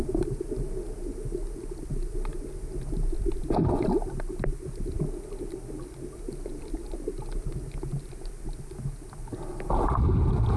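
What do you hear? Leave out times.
Muffled underwater noise picked up by a camera in a waterproof housing: a steady low rumble with a few sharp clicks.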